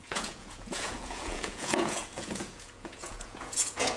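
Plastic packaging crinkling and rustling, with light knocks, as a new brake caliper is unwrapped and handled.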